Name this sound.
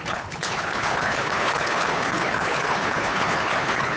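applause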